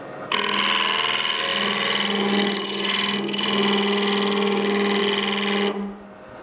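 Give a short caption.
Negative rake scraper cutting the inside wall of a green elm bowl spinning on a wood lathe, thinning the wall.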